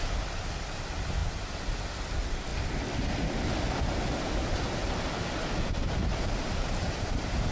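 Sea surf breaking and washing up a flat sandy beach, with wind buffeting the microphone. The surf swells louder from about two and a half seconds in.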